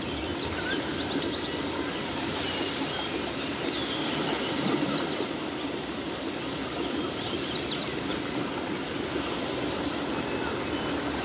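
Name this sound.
water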